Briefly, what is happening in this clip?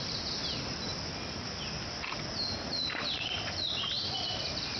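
Woodland ambience: a steady high insect buzz, with wild birds calling and chirping in scattered bursts.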